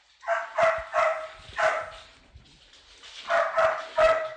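A pet dog barking loudly in two quick bouts, four barks, then three more after a pause of about a second and a half: a sudden, spontaneous outburst.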